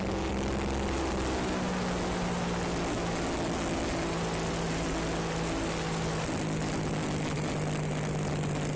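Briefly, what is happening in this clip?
Rolls-Royce aircraft engine of a custom motorcycle, running loud as the bike rides, its pitch rising and falling with the throttle several times.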